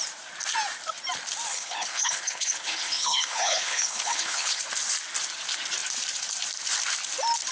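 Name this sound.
puppy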